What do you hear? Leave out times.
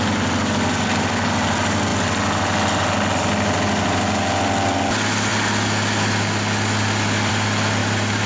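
JCB Fastrac tractor's engine running under load while its front-mounted FAE UMM/S 225 forestry mulcher shreds brush and small trees: a steady low engine drone under a dense chopping, shredding noise.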